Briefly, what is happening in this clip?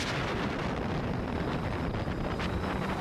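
FPV quadcopter's motors and propellers heard from the onboard camera.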